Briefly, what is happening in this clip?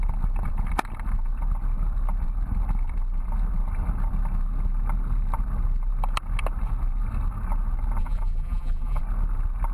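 Steady rumble and wind noise of a bicycle rolling along a dirt trail, heard through a handlebar-mounted GoPro in its housing, with a few sharp knocks over the top.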